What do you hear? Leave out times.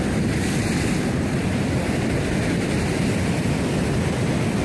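Ocean surf washing over rocks, with wind on the microphone.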